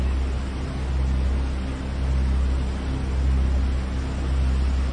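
Swollen river in flood rushing past, a loud steady wash of churning water over a deep continuous rumble.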